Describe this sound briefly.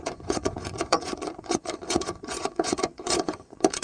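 Hand wrench working a bolt on a stump grinder's steel flap bracket.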